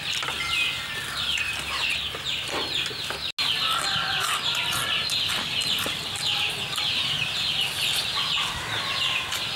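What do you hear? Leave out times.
Chickens in a yard: a dense, steady chorus of high, rapid peeping, with occasional lower hen clucks.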